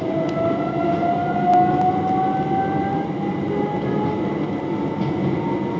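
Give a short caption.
Class 357 Electrostar electric train running along the line, heard from inside the carriage: a steady low rumble of wheels on rails.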